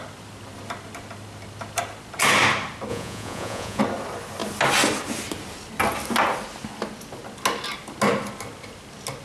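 Wire-mesh live-catch mouse trap springing shut about two and a half seconds in, a sharp metal clack with a short ring. Lighter metal clicks and rattles follow as the spring-loaded door is lifted and set again.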